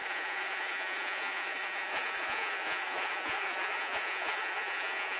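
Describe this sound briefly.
Blendtec home blender motor running at full speed (speed 10), grinding a jar of food into a thick purée, with the audio played backwards. A loud, steady motor whine.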